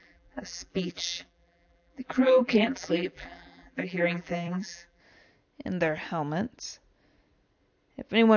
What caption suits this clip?
Speech > Solo speech
“Signal from Orbit” (sci-fi / eerie / transmission log)
A tense, cryptic message from a doomed crew—ideal for sci-fi thrillers, ARGs, or creepy audio logs.
scifi, Script, spacehorror, transmissionscript